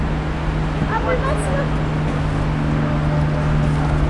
Innstraße, Innsbruck, Österreich - girls talk
girl playing with friendship